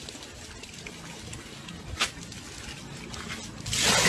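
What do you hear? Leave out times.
Water pouring from a garden hose into a plastic tub in a thin, steady trickle.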